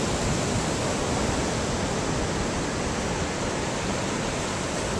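Ocean surf breaking and washing onto a sandy beach: a steady rush of water noise.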